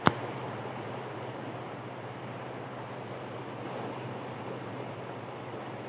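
Shallow river flowing, a steady rushing of water over a stony bed, with one sharp click about a third of a second in.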